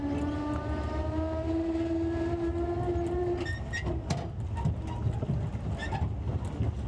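Boardwalk tram car running: a whine from its drive rises slowly in pitch as it gathers speed and fades out about three and a half seconds in, over a steady rumble. After that, the rumble and clatter of the wheels over the boardwalk planks, with scattered knocks.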